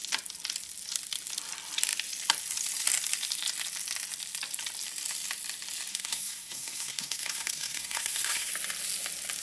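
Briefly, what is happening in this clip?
Plant-based burger patty and sausage frying in oil in a nonstick pan: a steady sizzle and crackle, with a few sharper clicks.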